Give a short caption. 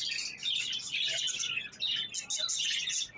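A cageful of budgerigars chirping and chattering, with many quick, high chirps overlapping without a break.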